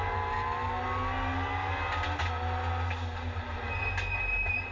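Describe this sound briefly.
Turbocharged four-cylinder engine of a Mitsubishi Lancer Evolution time-attack race car under hard acceleration, heard from inside the stripped cabin.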